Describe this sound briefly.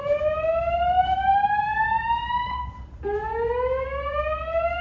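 Fire alarm speaker strobes (System Sensor SPSR) sounding the slow whoop evacuation tone.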